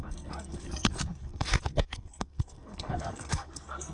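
Sharp clicks and knocks of a GoPro jostling in a dog's chest-harness mount as a golden retriever moves about, a quick run of them in the middle and more near the end, over a steady low rumble of handling and wind on the camera.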